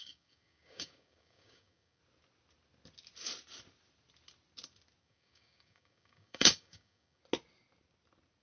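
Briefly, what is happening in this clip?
Small diecast John Deere toy tractor cracking and crunching under a leather cowboy-boot heel as it is ground against a concrete floor. A few scattered ticks come first.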